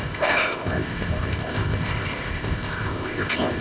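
Eating at the table: a fork and spoon stirring and scraping through noodles in large glass bowls, with a short slurp-like rush about half a second in. A single sharp clink of a utensil against a glass bowl comes near the end.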